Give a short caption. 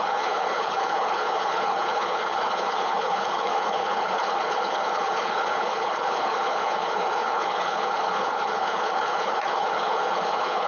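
A steady mechanical hum that does not change.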